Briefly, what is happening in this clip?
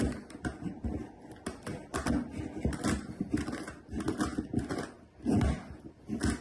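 GAN Megaminx, a twelve-sided plastic twisty puzzle, being turned rapidly with one hand: a continuous irregular clicking and clacking of its layers.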